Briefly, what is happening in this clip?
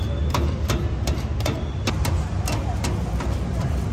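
Steel scraper blade chopping grilled paneer on a steel tray.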